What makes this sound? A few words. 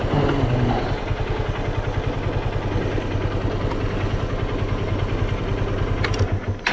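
motorcycle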